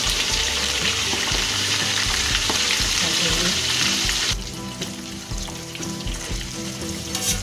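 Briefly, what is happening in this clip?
Spice-marinated catfish pieces sizzling in hot oil in a wok.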